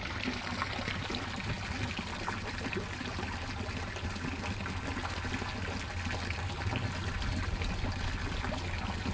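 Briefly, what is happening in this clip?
Steady trickle of running water, an even hiss with no breaks.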